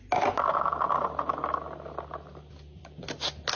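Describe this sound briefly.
Sharp plastic clicks and snaps as a container lid is pressed shut.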